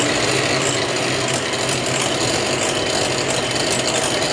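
Electric hand mixer running steadily at an even speed, its twin beaters whisking oil and milk in a bowl.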